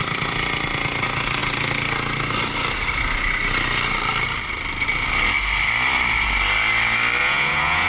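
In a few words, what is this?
snowmobile engine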